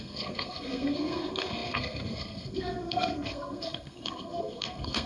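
Paper card being handled: a few sharp crisp clicks and paper sounds as the folded card is closed and pressed flat, the loudest click near the end. Faint voices murmur in the background.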